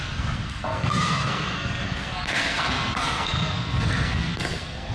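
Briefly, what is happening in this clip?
Pickleball paddles hitting the ball in a rally.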